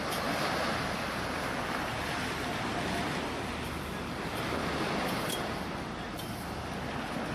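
Surf washing on a sandy beach, a steady rushing that swells about half a second in and again around four and a half seconds in, with wind on the microphone.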